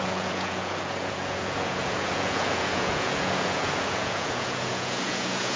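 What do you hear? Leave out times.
Small mountain creek tumbling over rocks in little waterfalls.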